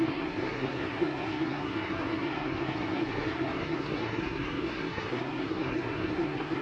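Steady hum of a train standing at the platform, its cooling fans running: a rushing noise with one constant mid-pitched tone, unchanging throughout.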